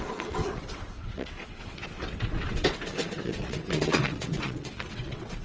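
Split firewood logs knocking against each other as they are stacked in a metal wheelbarrow, with scattered knocks and clatters, then the loaded wheelbarrow lifted and rolled over gravel with a low rumble.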